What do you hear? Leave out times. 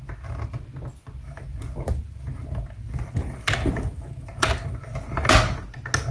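Compact hand-cranked die-cutting machine being cranked, rolling a cutting-plate sandwich with dies through its rollers: a low rumble under irregular clicks and knocks.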